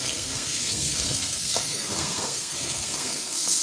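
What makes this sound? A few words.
pressure washer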